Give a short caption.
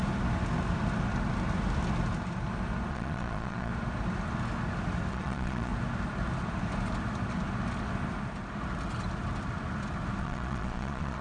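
Car driving along a road, heard from inside the cabin as a steady low rumble of road and engine noise.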